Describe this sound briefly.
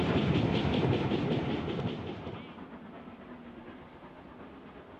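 A train of railway coaches running past close by, wheels clicking over the rail joints.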